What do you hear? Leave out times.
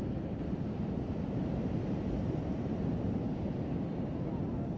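A steady low rumbling noise with no pitch and no rhythm, unchanging throughout.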